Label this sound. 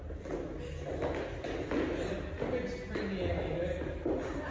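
jump rope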